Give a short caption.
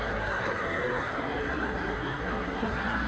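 Electric tram braking into a stop.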